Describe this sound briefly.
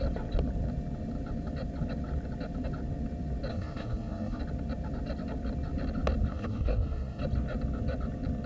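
Wheelchair rolling along a tarmac path, picked up by a camera mounted on the chair: a constant low rumble with a steady whine and a fast, even rattle of small ticks.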